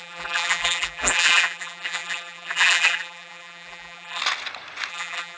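Crunching and rustling of seed in a wooden tray feeder as an animal forages in it, close to the trail camera's microphone. It comes in three clusters of crackly bursts, the loudest about one and a half seconds in.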